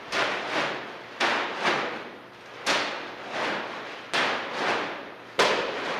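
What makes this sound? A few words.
clay bag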